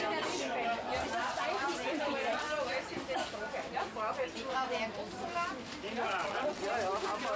Faberstraße, Salzburg, Österreich - Schranne Salzburg 1
Wochenmarkt in Salzburg, jeden Donnerstag. Weekly market in Salzburg, every Thursday
8 July 2021, 09:45